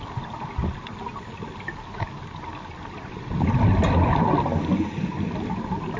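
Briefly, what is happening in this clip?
Underwater sound from a scuba diver's camera.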